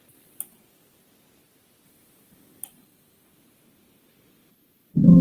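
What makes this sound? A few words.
computer alert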